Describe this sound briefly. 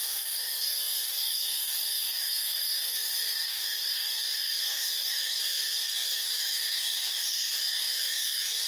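Forest insect chorus: a steady, shrill drone on several high pitches.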